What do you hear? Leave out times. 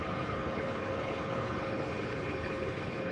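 Multipro MIG-MMA/TIG 160 A-SC inverter welder switched on and idling, not welding: its cooling fan runs with a steady whooshing hum and a steady tone.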